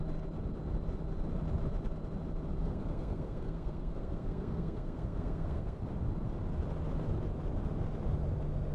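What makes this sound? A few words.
motorcycle engine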